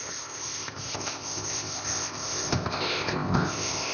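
Handwriting strokes, a writing tool rubbing and scratching steadily across a writing surface, with a couple of sharper strokes about three seconds in.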